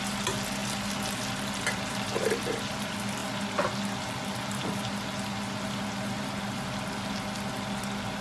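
Greens and bacon sizzling steadily in a frying pan during a stir-fry. A few sharp clicks of a metal spoon and spatula against the pan come in the first half.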